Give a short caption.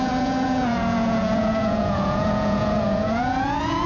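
FPV quadcopter's brushless motors whining, the pitch rising and falling constantly with the throttle, with several deep swoops down and back up.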